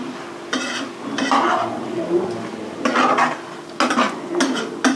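A metal spoon scraping and knocking against a pan while a thick dal of chana and spinach is stirred, in several separate scrapes.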